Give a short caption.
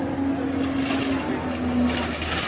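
Excavator tearing down a house: the diesel engine hums steadily.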